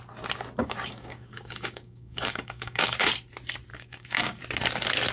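Clear plastic bag crinkling and rustling as the boring head wrapped in it is handled and pulled out of its plastic case, in irregular crackles with a loud crackle in the middle and a denser rustle near the end.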